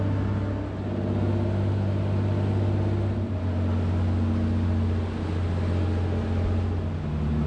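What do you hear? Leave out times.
Fishing boat's engine running under way, with the hull and wake water rushing past.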